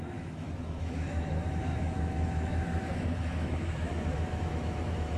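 Loud, steady low rumble of a moving vehicle.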